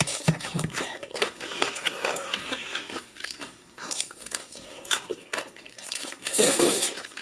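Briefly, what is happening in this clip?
Close-miked eating sounds: instant noodles slurped and chewed, with fork and chopsticks clicking against plates.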